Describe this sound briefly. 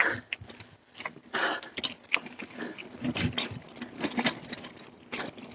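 Carrera Hellcat mountain bike rattling and clattering over a rough trail, with irregular clicks and knocks from the chain and frame over tyre noise.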